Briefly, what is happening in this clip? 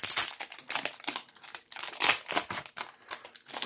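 Magic: The Gathering booster pack's foil wrapper being crinkled and torn open.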